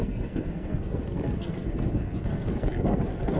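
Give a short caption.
Mountain bike riding a dry dirt and rock trail, heard from a camera on the handlebars: wind buffeting the microphone, tyres rolling over dirt and rocks, and the bike rattling and knocking over bumps.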